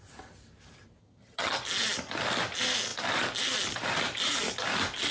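Hand pull-cord food chopper being pulled over and over, each pull a quick zipping whir of the cord and spinning blades chopping broccoli, about two to three pulls a second, starting about one and a half seconds in.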